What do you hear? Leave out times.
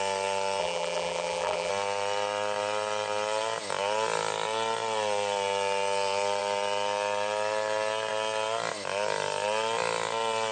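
Stihl chainsaw running near full throttle as it rips lengthwise through a mahogany log.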